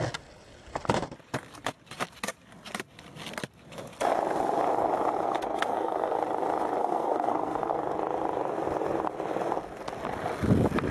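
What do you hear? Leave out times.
Skateboard wheels rolling over concrete and asphalt, broken by sharp clacks of the board popping and landing tricks.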